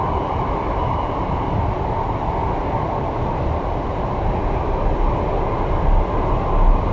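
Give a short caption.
Running noise of an MTR East Rail line R-Train electric multiple unit, heard inside the carriage by the doors: a steady rumble with a hum.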